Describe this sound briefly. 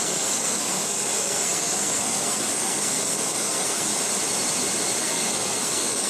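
Steady outdoor nature ambience.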